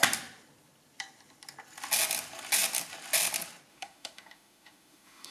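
Schubert DRV pinwheel calculator's carriage being shifted by its spring-loaded shift buttons: a sharp clack just after the start as the carriage releases and snaps over, a few light ticks, then three metallic clattering runs about two to three and a half seconds in as the carriage steps along.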